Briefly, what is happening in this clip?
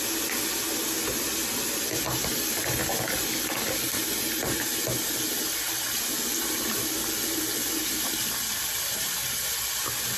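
Water running steadily from a bathroom tap into the sink.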